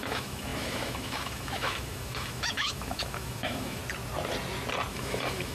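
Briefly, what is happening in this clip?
A person eating blueberries and milk with a spoon from a plastic cup: chewing, with small, irregular spoon clicks and scrapes against the cup.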